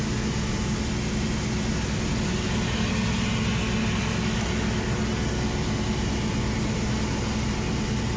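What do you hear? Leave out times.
New Holland CX5090 combine harvester running steadily at harvest load, a loud continuous engine and machinery drone.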